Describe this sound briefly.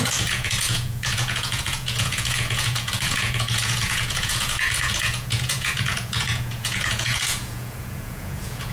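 Typing on a computer keyboard: rapid runs of keystrokes in bursts, with brief pauses between them, over a steady low hum.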